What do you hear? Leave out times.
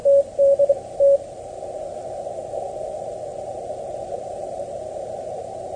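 Icom IC-7300 receiver in CW mode, tuned across a Morse code signal.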